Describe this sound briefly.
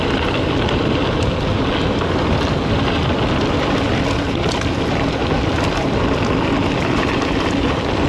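Wind rushing over the microphone of a mountain biker's camera during a ride, over a steady low rumble, with scattered sharp clicks and rattles from the bike.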